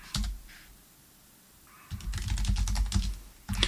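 Typing on a computer keyboard: a couple of keystrokes, a pause of about a second, then a quick run of keystrokes.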